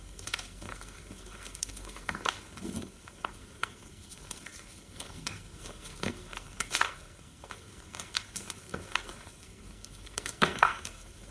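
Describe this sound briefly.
Reformed gym chalk blocks crumbling and crunching as hands squeeze and break them apart.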